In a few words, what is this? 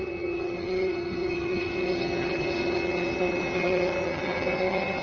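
drone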